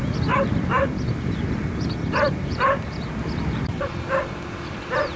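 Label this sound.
dog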